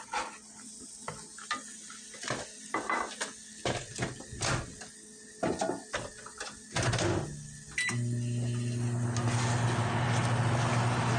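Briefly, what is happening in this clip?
A metal fork scraping and clicking against a skillet as eggs are stirred, in a long run of short irregular scrapes and taps, with a couple of louder knocks.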